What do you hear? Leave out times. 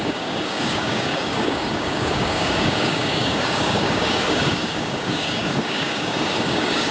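Boeing 767-300ER's Pratt & Whitney PW4060 turbofans running low on the runway, a steady jet rumble and hiss.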